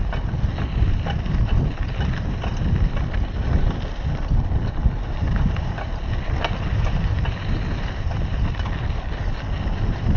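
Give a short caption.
Raleigh Ascent mountain bike riding over a rough dirt track, its tyres crunching and its frame rattling and clicking over bumps, with wind rumbling on the chest-mounted camera's microphone.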